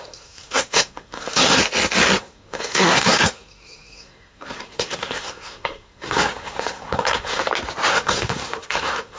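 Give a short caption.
Brown paper parcel wrapping being torn open by hand: irregular bursts of ripping and crinkling paper.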